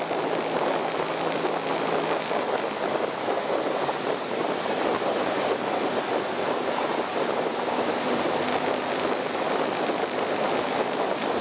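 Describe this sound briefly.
Motorcycle riding at road speed: steady, loud wind rush over the microphone with the engine's note running underneath and shifting pitch a few times.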